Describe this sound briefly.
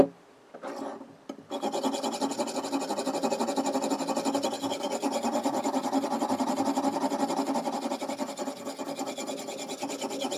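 Oil whetstone on a guided knife sharpener rubbing back and forth along a steel kitchen-knife edge: a continuous rasp that swells and eases with the strokes.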